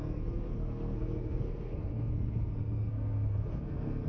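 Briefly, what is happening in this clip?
Yamaha YZF-R25 parallel-twin motorcycle engine running steadily while cruising, heard from the rider's own bike with wind noise on the microphone.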